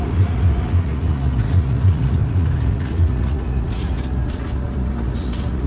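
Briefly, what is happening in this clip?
Scania OmniLink CK270UB city bus running, its engine a steady low drone. A whine rises and falls several times as the bus speeds up and slows down.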